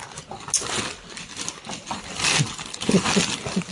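Plastic carrier bag rustling and crinkling, with the medicine boxes inside shifting, as a cat climbs into it and a hand reaches in. There are a few louder rustles about three seconds in.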